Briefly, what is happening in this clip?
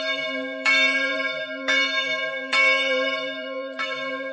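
Large bronze church bell in C4, cast by the De Poli foundry in 2002, swung electrically high in the Friulian 'a slancio' style.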